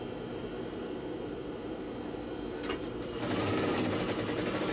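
Sewing machine stitching fast through cap fabric for about a second and a half near the end, a quick even run of needle strokes, after a light click.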